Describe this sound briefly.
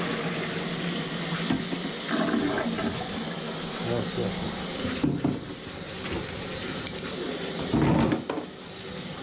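Water rushing steadily over a constant low motor hum, with a few knocks along the way.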